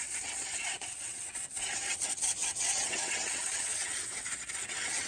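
Water jet from a hose nozzle spraying onto the metal flame guard of a pellet smoker, a steady hiss of spray spattering on the metal as it rinses off scrubbed rust. The hiss dips and wavers briefly about one and a half seconds in as the jet moves across the plate.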